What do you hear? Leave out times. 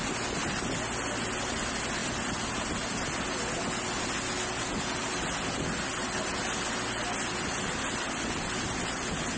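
A motorboat under way: its engine running steadily beneath the rush of water from the hull and wake, with wind buffeting the microphone.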